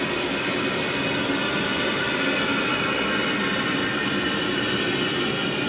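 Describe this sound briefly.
PS foam sheet extrusion line running.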